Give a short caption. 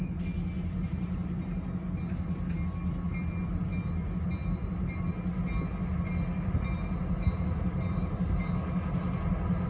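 Diesel locomotives of a short freight train approaching and passing at low speed, the engine rumble growing steadily louder.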